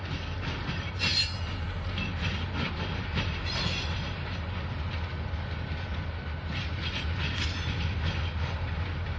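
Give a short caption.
Norfolk Southern diesel-electric locomotives running as they roll slowly through a rail yard, with a steady low engine drone and scattered clicks of wheels crossing rail joints.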